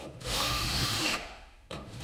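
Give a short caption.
Hand file rasping across the edge of a cast vise body in push strokes.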